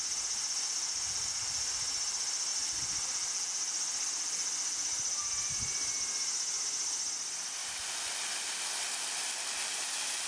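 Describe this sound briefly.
Park fountains spraying and splashing.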